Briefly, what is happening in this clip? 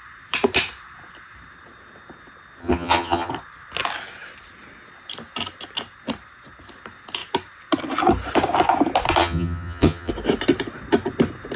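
Clicks and clacks of metal parts as the voice-coil magnet plate is set back onto an open hard drive and pressed into place.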